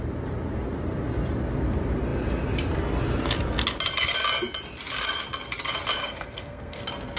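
Automatic pet feeder dropping dry kibble into a stainless steel bowl: a rapid scatter of small clinks and rattles against the metal, starting about halfway through after a low steady rumble.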